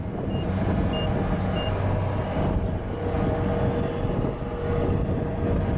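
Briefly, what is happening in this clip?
Kubota DC-70 Plus combine harvester's diesel engine running steadily.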